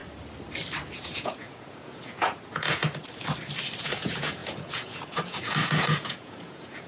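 Handling noises from screw removal on a laptop's bottom cover: irregular clicks, scrapes and rustles of a screwdriver, screws and nitrile-gloved hands, busiest from about two and a half seconds in and loudest near the end.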